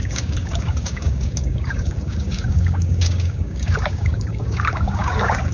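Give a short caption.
Shallow field water sloshing and splashing in short, irregular bursts as someone wades and gropes in it by hand for snails, over a steady low rumble.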